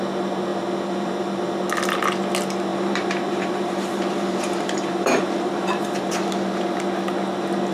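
Kitchen utensil clinks over a steady low electrical hum: a few light clicks, one sharp clink about four and a half seconds in, then small taps as a wire whisk starts stirring egg batter in a glass mixing bowl.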